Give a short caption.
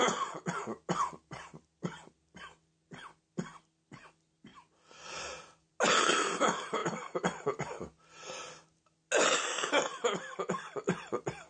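A person coughing in repeated fits, a rattling cough.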